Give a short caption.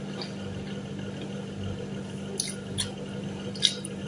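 A person chewing homemade pan pizza with a burnt crust.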